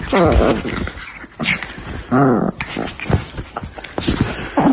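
Small long-haired dog grumbling and whining in play while it mouths and wrestles a person's hand: about three drawn-out, wavering growl-whines, one near the start, one in the middle and one at the end.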